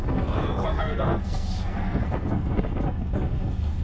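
Steady low engine and road rumble inside a moving car's cabin, with a few light knocks and brief voices or laughter in the first second or so.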